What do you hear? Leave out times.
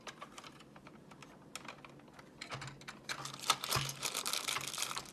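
Hard plastic toy parts being handled, giving scattered clicks and taps.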